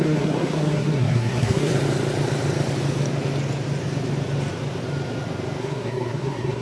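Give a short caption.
Steady low hum, like an engine running nearby, over outdoor background noise.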